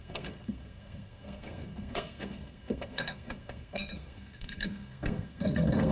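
Hex key turning an M6 button-head bolt to fasten a bed-rail cargo spacer: small irregular metallic clicks and ticks. A longer, louder handling noise comes near the end.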